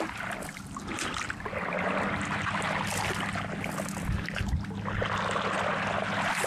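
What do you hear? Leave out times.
Water lapping and splashing against a paddleboard in swells.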